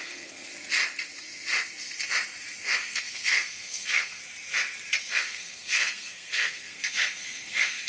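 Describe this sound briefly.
Simulated steam-locomotive sound from the Arnold N-scale BR 18 model.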